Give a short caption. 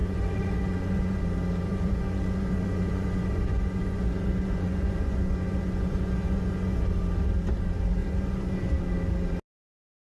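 Skid steer loader engine running steadily, heard from inside the cab as a loud low drone.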